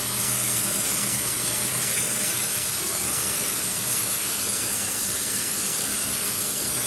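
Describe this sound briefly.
Pressure washer running steadily, its jet of water hissing against a car's painted side as soap foam is rinsed off.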